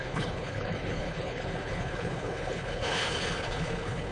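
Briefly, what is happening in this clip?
Light clicks and taps as cookies and a plastic container are handled and set down on a ceramic plate, over a steady mechanical hum.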